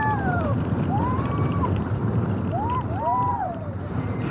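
Slinky Dog Dash steel roller coaster train running along its track, a steady rumble mixed with wind on the microphone, while riders let out several high squeals that rise and fall in pitch, the loudest right at the start.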